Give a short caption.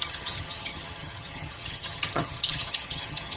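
Kitchen knife scoring the skin of a boiled pork knuckle.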